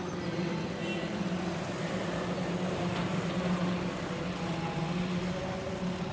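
Steady low droning hum with fainter higher tones held over it, unbroken throughout.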